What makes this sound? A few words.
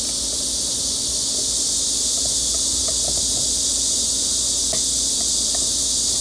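hiss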